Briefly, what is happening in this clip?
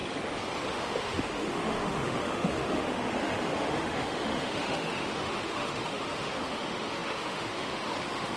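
Shallow, rocky river rushing over stones: a steady rush of water.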